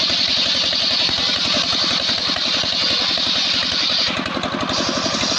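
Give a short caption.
Engine-driven homemade circular saw bench ripping albasia (sengon) timber: the engine runs steadily under the blade.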